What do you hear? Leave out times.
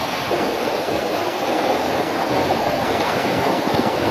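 Fast, shallow mountain stream rushing over rocks: a steady, unbroken noise of running water close by.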